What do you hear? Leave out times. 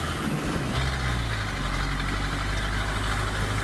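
Car engines on a gravel track, in several short clips cut together: a steady engine hum whose pitch rises and falls as the vehicles accelerate and change gear.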